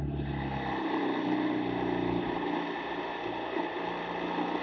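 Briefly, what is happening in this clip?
BMW GS boxer-twin motorcycle engine running hard at track speed, over a rush of wind.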